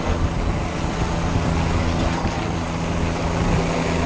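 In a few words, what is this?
helicopter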